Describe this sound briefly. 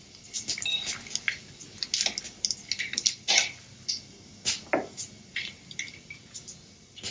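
Cumin and whole spices crackling and popping in hot oil in a steel kadhai while being tempered, as a run of irregular sharp pops and clicks.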